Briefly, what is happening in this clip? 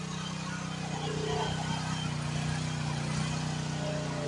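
Groundhog KH14G mini excavator's engine running steadily while the machine works its boom and swings around with a rake attachment.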